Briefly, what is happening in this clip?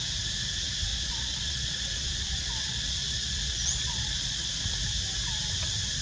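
Steady insect chorus, a continuous high-pitched buzzing drone.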